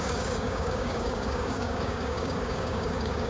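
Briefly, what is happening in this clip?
Many honeybees buzzing in a steady hum around an open hive: a colony just shaken off its old combs in a shook swarm, still flying and agitated.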